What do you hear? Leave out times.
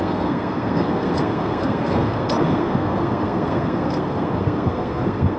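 Steady riding noise of a bicycle on a paved path, an even mix of tyre and wind noise.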